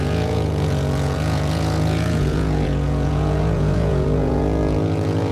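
Small 750cc engine in a Power Wheels-based 4x4 revving up and down under load as it spins donuts in mud, its pitch rising and falling.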